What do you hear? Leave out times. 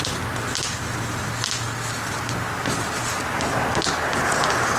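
Sharp little ticks and scrapes of a writing tip on a transparent pane as letters are written.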